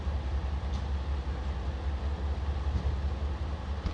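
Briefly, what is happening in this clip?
Steady low drone of idling vehicle engines, with a few faint clicks over it.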